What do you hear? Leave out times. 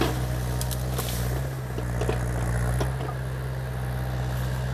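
Case mini excavator's diesel engine running steadily while it works.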